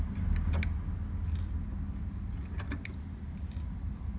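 Scattered light metallic clicks and ticks as thin-nose pliers grip and pull the old needles out of an embroidery machine's needle bars and the loose needles are handled, over a low steady hum.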